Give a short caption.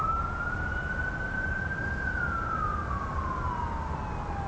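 Emergency-vehicle siren wailing: a single tone that slowly falls, rises and falls again.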